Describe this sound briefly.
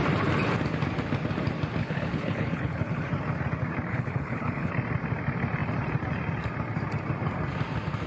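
Vintage tractor engine working under load as the tractor drags a weighted sled of a bucket and a log across dirt.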